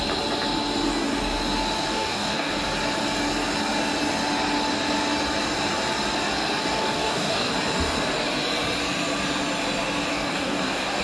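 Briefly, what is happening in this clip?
GOOVI 1600Pa robot vacuum running: a steady whir from its suction fan and brushes.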